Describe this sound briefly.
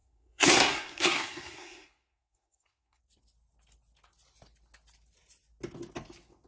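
Workshop tool noise during car strip-down.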